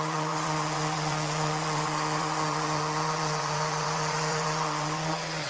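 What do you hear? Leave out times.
Maxxt electric random orbital sander running steadily on a wooden board with 120-grit paper.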